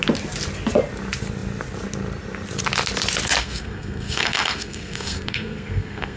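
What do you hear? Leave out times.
Foil-lined cat food bag crinkling as it is shaken and handled, in irregular bursts of sharp crackles.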